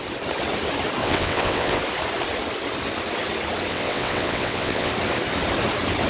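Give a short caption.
Heavy hurricane rain pouring steadily, with wind blowing through it.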